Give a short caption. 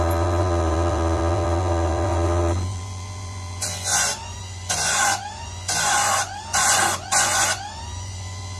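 Einhell electric chain sharpener's grinding-wheel motor running with a steady whine.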